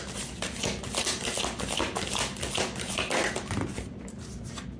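A tarot deck being shuffled by hand: a quick, irregular run of papery flicks and taps that eases off about three and a half seconds in.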